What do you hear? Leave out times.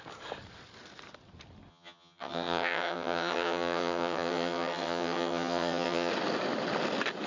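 Skateboard wheels rolling on asphalt.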